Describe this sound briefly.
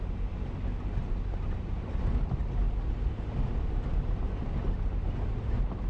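Jeep driving on a gravel dirt road, picked up by a camera mounted on the hood: a steady, loud low rumble of engine and tyres, with wind on the microphone.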